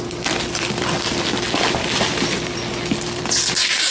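Cellophane shrink wrap being worked loose and peeled off a cardboard game box: scattered small crackles and taps, then a loud burst of crinkling plastic near the end as the wrap comes away.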